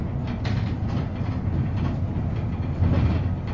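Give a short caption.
MAZ-215 articulated city bus heard from inside while under way: a steady low engine and road rumble with the body rattling.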